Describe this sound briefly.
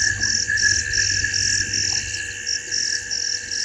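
Night chorus of calling insects and frogs: an evenly pulsing high trill over a steady, lower, continuous drone, with a few brief faint chirps now and then.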